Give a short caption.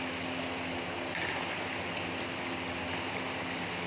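Fish deep-frying in a wide wok of hot oil: a steady sizzle and bubbling.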